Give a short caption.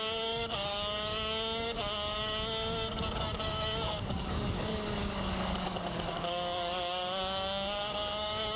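KZ2 shifter kart's 125cc two-stroke engine at racing speed, heard onboard: its pitch climbs in short steps, dropping back briefly at each upshift through the gearbox.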